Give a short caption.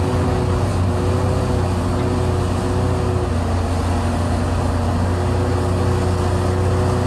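Hitachi Zaxis 670 excavator's diesel engine running steadily under hydraulic load as the machine digs and swings, its pitch shifting slightly now and then.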